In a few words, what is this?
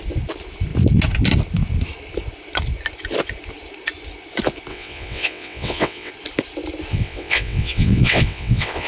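water pouring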